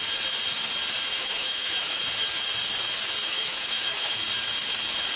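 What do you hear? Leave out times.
CNC milling machine's end mill cutting aluminium, profiling a round boss on a plate, under a steady hiss from an air nozzle aimed at the cutter, with a steady high whine.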